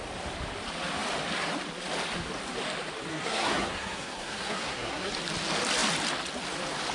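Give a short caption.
Water splashing and churning as many people wade through a shallow muddy pond and plunge bamboo polo fish traps into it.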